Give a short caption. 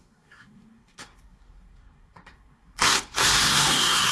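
Cordless drill run in bursts into a timber gate post.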